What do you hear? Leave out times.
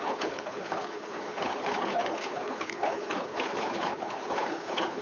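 Wooden gearing of a working Dutch windmill turning: a large wooden cog wheel meshing with the gears above the millstones, a continuous dense clatter of wooden teeth over a steady rumble.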